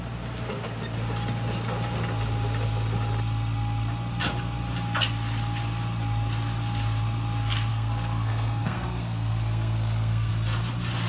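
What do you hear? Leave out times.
Radio-controlled Huina 1580 metal excavator driving on its tracks: small electric motors whirring over a steady low hum.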